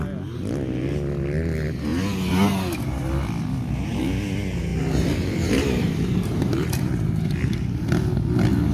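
Several motocross dirt bikes racing around a dirt track, their engines revving up and down with pitch rising and falling as the riders accelerate and back off, the sounds of different bikes overlapping.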